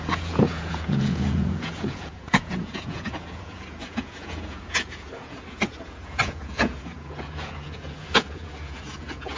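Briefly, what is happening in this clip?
Cardboard packaging and a hard plastic tool case being handled: scattered clicks, taps and rubbing as the box is opened and the case is slid out.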